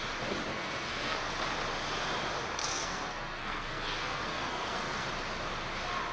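Ice arena ambience: a steady, even rush of noise, with a couple of faint, brief scrapes in the middle from hockey play at the far end of the rink.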